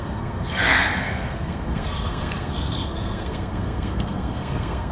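Cane Corso dogs sniffing at the ground, with one short breathy burst about a second in, over a low steady rumble.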